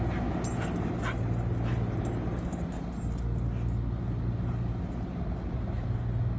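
Dog giving a few short, sharp sounds about a half to one and a half seconds in, over a steady low hum.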